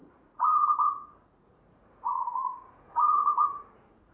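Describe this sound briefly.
A caged local perkutut (zebra dove) cooing.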